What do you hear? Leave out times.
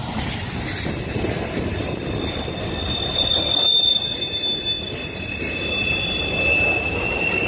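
Freight cars of a long train rolling past close by, a steady rumble of wheels on rail.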